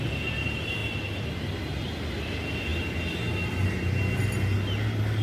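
City road traffic: vehicle engines running steadily, with a low hum that grows louder about four seconds in.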